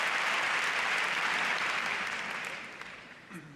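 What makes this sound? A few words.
applause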